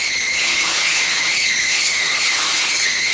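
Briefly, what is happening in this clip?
Steel wheels of a freight train squealing against the rails as the cars roll through the street track: a loud, steady high-pitched squeal that wavers slightly in pitch.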